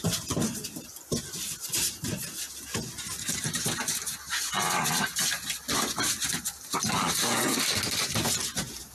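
Two border collie puppies play-fighting, making dog sounds in irregular short bursts, loudest from about six and a half to eight seconds in.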